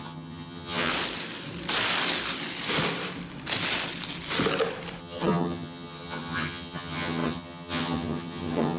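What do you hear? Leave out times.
Cardboard box and plastic packaging rustling and scraping as things are handled and lifted out of a delivery box, in a run of noisy bursts.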